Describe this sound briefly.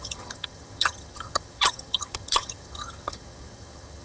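Chewing gum worked in the mouth close to the microphone.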